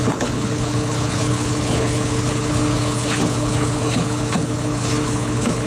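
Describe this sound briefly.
Beef and greens sizzling in a nonstick frying pan while a wooden spatula stirs them, with a few short knocks and scrapes of the spatula against the pan. Under it runs a steady mechanical hum.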